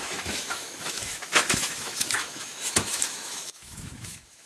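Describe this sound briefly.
Large sheets of corrugated cardboard being carried and propped upright: scraping and rustling.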